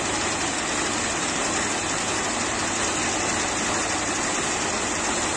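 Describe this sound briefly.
Plasser RM80-92U ballast cleaning machine at work, its engines and excavating gear running loudly and steadily as it digs out and screens track ballast.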